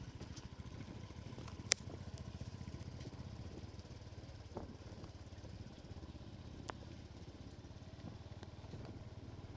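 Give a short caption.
Motorcycle engine running steadily at a low rumble, heard from on the moving bike as it rides a gravel road.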